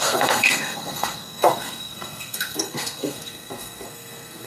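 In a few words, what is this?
clatter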